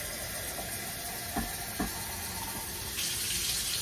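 Kitchen faucet running water into a glass canning jar, with two small clinks about one and a half seconds in. The rush of the water gets a little louder and brighter about three seconds in.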